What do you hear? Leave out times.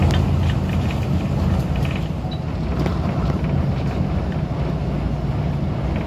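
Engine and road noise of a moving vehicle heard from on board: a steady low hum.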